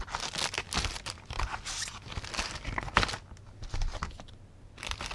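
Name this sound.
plastic bag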